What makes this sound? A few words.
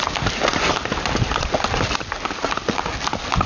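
horse hooves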